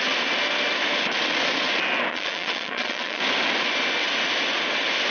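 Steady shortwave static and hiss from a Tecsun PL-880 receiver tuning up the 41-metre band between stations.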